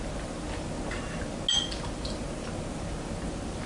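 A metal spoon clinks once, sharply and briefly, against a bowl of fruit about halfway through, with a few faint ticks around it.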